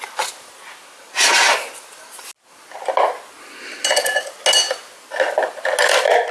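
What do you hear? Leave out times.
Hands handling art supplies: a dozen or so short, separate clinks, taps and rustles with brief silences between them.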